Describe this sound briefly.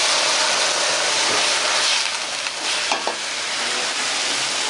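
Wok stir-frying over a high gas flame: food sizzling in hot oil, with the metal ladle clanking and scraping against the wok.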